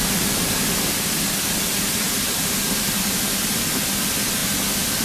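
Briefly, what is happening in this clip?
Steady rushing hiss of airflow and engine noise in a light aircraft cockpit, with the engine throttled right back for a practice forced-landing glide.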